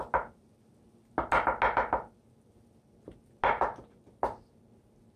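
A cooking utensil knocking against the pan in quick runs of taps, breaking up the egg yolks in the stir fry.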